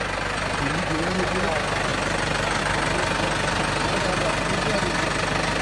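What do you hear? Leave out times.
A motor running steadily with a constant low hum, with faint voices over it.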